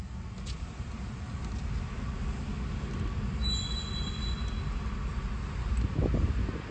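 Freight train's covered hopper cars rolling past, a steady low rumble heard from inside a car. A faint high tone sounds briefly about three and a half seconds in.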